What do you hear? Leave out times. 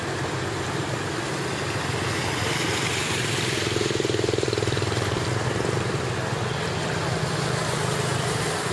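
Traffic wading through a flooded street: scooter and car engines running steadily under the continuous swish and splash of water pushed aside by the wheels. The mix changes suddenly a few times.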